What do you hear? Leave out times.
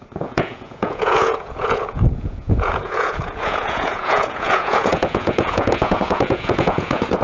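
Paintball markers firing rapid strings of shots, with brief lulls between volleys.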